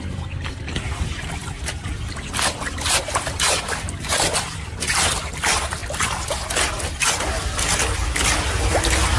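Muddy floodwater splashing and sloshing as a rake and gloved hand drag leaves and debris off a clogged storm-drain grate. Repeated irregular splashes start about two and a half seconds in, over a steady low rush of water.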